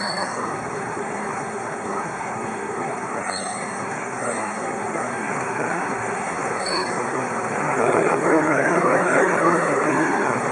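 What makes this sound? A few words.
traffic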